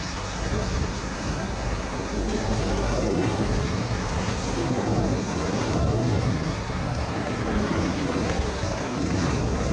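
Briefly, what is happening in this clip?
Breaking waves and rushing surf close around the microphone.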